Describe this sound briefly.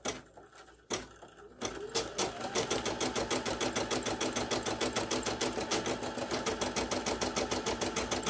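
Brother PE800 embroidery machine stitching a design into felt. A few separate clicks as it starts.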